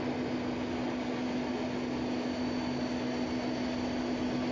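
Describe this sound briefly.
Daewoo DMV-500 CNC vertical machining center standing powered up: a steady, even hum with fan-like noise.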